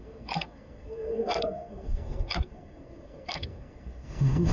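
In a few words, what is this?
clock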